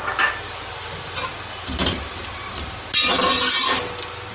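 Metal ladle scraping and knocking against the side and bottom of a metal cooking pot while stirring sliced onions in oil, in several short bouts, the longest and loudest a little past halfway, with some metallic ringing.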